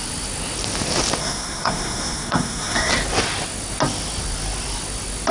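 Pen tip tapping and sliding on a writing board as a diagram is drawn: four sharp taps at uneven spacing, with fainter scratchy strokes between them.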